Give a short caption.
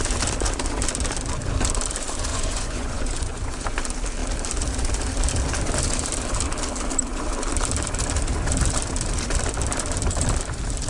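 Mountain bike riding along a leaf-covered dirt singletrack: a steady rush of tyre and wind noise with a low rumble, and frequent clicks and rattles from the bike over the trail.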